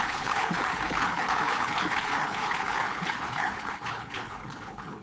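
Audience applauding: many hands clapping together, thinning out near the end.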